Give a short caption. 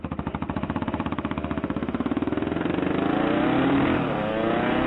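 Aprilia SX125's two-stroke single-cylinder engine recorded on board while riding, pulling up through the gears. The engine note climbs and drops back at each shift, holds fairly steady.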